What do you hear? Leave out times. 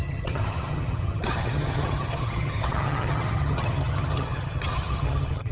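Badminton play on an indoor court: rackets striking the shuttlecock in sharp cracks and shoes squeaking briefly on the court mat, echoing in a large hall.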